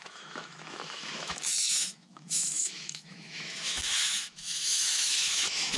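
A T-handle tire plug tool forcing another sticky plug into a sidewall gash already stitched with plugs: several scraping, hissing strokes of the tool working in the rubber, then a sharp knock near the end.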